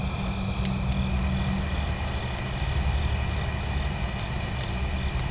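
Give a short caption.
A steady low rumble with a hum in it, and faint thin high steady tones above it.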